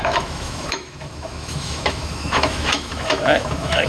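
Metal clicks and knocks, about five of them, as flexible stainless-steel hoses are handled and their threaded union fittings are pushed together and snugged by hand, over a low steady hum.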